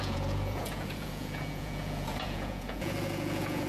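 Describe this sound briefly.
Diesel engines of a JCB 3DX backhoe loader and a farm tractor running steadily as the backhoe bucket loads soil into a steel tractor trolley, with soil pouring in. The engine sound changes abruptly a few times.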